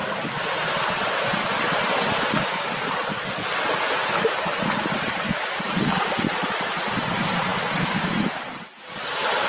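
Wind and lapping water at a reservoir shore, with gusts buffeting the microphone in irregular low thumps; the noise drops away briefly about nine seconds in.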